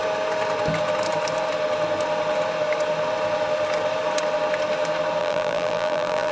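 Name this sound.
machine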